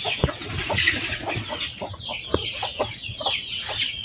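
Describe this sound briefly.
Chickens calling, a dense, continuous stream of short, high peeping and chirping calls with clucks among them.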